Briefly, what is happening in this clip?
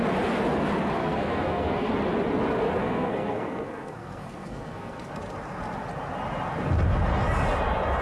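Airplane engine noise, steady and rushing.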